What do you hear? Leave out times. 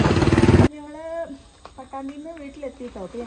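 Wind rushing and buffeting over the microphone on a moving two-wheeler, with engine and road noise underneath, loud and gusty.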